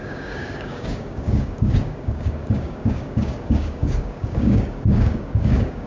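Gloved hand rubbing and pressing tile grout into a mirror-glass mosaic: a run of soft, irregular strokes and light knocks, about two a second.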